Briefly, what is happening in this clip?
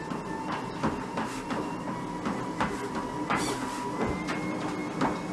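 A home electric treadmill speeding up: its motor whine climbs slowly in pitch.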